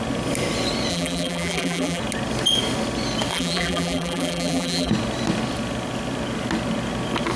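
Plumed whistling ducks giving scattered brief high chirps and twitters, mixed with about a dozen sharp short clicks, over a faint steady background.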